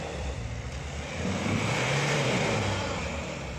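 Jeep Cherokee XJ engine pulling the 4x4 up a muddy, snowy track: it revs up and grows louder about one and a half seconds in, then eases off near the end.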